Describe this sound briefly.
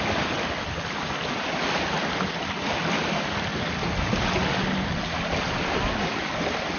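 Wind buffeting the microphone and small waves washing on a lakeshore, a steady rushing hiss.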